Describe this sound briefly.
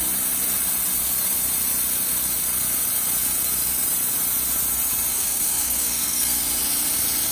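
Wood-Mizer LT35 hydraulic portable sawmill running.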